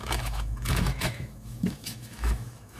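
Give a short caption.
Paper envelope and dollar bills being handled, rustling softly, with a few light clicks as coins are put inside.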